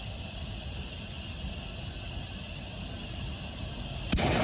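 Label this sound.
fireworks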